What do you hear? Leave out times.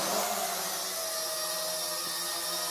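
JDRC JD-20S toy quadcopter's four small motors and propellers whining steadily in flight, as a stack of steady tones.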